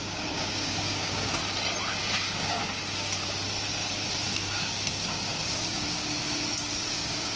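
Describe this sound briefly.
Sany SY215C crawler excavator's diesel engine running steadily while it demolishes a brick and concrete wall. Scattered cracks and thuds come from rubble breaking and falling.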